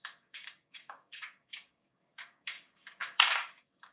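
A deck of oracle cards shuffled by hand, short papery swishes about three a second, with a louder rush of cards about three and a half seconds in.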